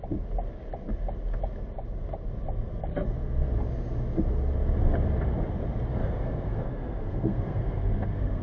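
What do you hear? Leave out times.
Road and engine noise inside the cabin of a 2020 Toyota Corolla, heard through the dashcam's microphone.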